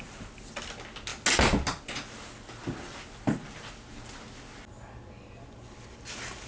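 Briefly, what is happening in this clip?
Zippers of a fabric backpack being opened and closed.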